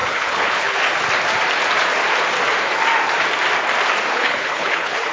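A large audience in a lecture theatre applauding, a dense steady clapping.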